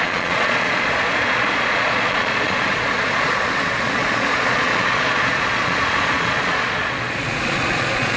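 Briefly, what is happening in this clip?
Boeing 777 freighter's GE90 turbofan engines running at taxi power as the jet rolls past close by: a steady jet noise with a high whine in the first part, which dips briefly and gives way to a lower rumble as the aircraft turns past.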